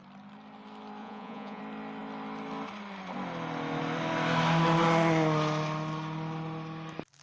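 Rally car engine at full throttle on a gravel stage, approaching and passing close by. The engine note climbs, drops at a gearshift about three seconds in, and is loudest as the car passes. The pitch then falls slightly as it goes away, and the sound cuts off abruptly near the end.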